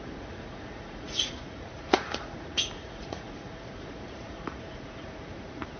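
A tennis racket striking a ball once, a sharp crack about two seconds in, with short high scrapes just before and just after it and a few faint ticks later.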